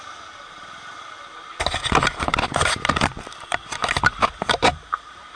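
A rapid, irregular run of loud clicks and knocks starts about one and a half seconds in and lasts some three seconds, over a low steady background hum.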